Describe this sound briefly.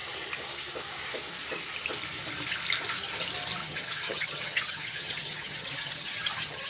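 Tap water running into a stainless steel sink and splashing over hands rinsing a skinned field rat, with scattered sharper splashes and drips.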